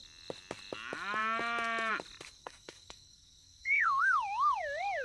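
A few sharp clicks, then a drawn-out call with a steady pitch lasting about a second. After a short pause comes a wavering whistle-like tone that slides down in pitch, ending in a quick upward sweep.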